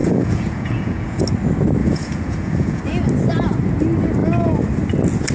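Golf iron striking a ball off grass turf: a single sharp click about five seconds in.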